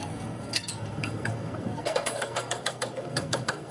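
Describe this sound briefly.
Hand tools working on a tractor's rear wheel hub.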